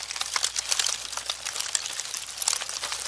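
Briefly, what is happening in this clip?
Termites: a dense, irregular crackle of fine clicks and ticks that runs on steadily, with a few louder ticks standing out.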